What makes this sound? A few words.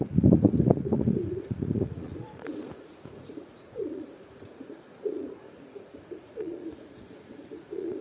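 pigeon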